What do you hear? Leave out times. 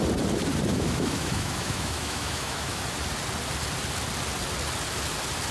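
Water spilling over a low river weir, a steady rushing hiss.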